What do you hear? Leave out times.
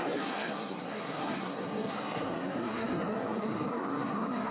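Airbus A330-300's Pratt & Whitney PW4000 turbofans during touchdown and landing roll.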